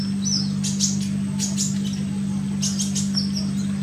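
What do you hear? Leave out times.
Olive-backed sunbird (kolibri ninja) giving rapid, high-pitched chirps and short twittering phrases, over a steady low hum.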